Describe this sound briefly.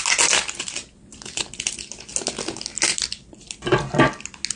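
Plastic wrapping crinkling and rustling in irregular bursts as individually wrapped cheese slices are unwrapped.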